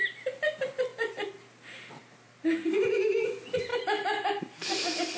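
A woman laughing and giggling in several bursts, the loudest about three seconds in.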